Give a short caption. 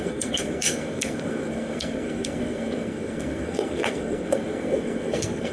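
Chewing with mouth clicks and smacks of a person eating noodles and cucumber.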